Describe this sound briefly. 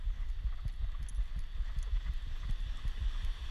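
Rapid, uneven low thudding from a GoPro camera strapped to a moving dog's back, jolted with every step, over faint outdoor background noise.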